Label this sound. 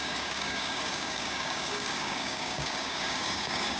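stand mixer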